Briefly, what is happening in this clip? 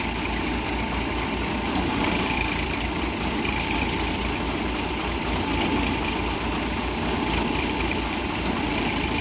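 Tractor-driven Dashmesh paddy thresher running steadily under load, its threshing drum beating through paddy bundles as they are fed in, over the Massey Ferguson tractor's engine powering it.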